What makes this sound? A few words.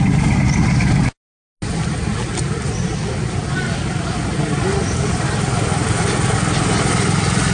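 motorbike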